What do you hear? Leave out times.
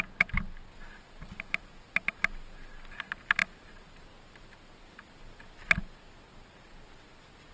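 Scattered sharp clicks and knocks.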